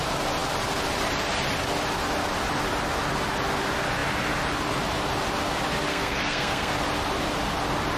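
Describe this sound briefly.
Steady, loud rushing roar of storm wind and heavy sea, an even hiss with no single event standing out.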